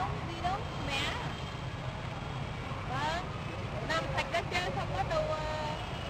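Indistinct background voices of people talking, too faint to make out, over a steady low outdoor rumble.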